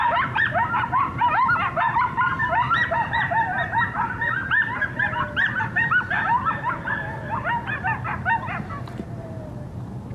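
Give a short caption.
A pack of coyotes howling and yipping.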